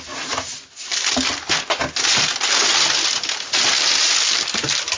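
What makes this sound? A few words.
plastic packaging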